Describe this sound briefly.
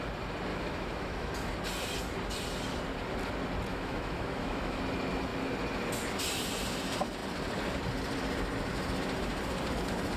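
Two NR class diesel-electric locomotives hauling a long passenger train past at low speed, their engines running with a steady drone that grows slowly louder as they come near. Several short, sharp clicks and hisses come from the wheels and carriages.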